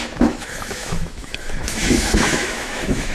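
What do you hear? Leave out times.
A large cardboard box being handled.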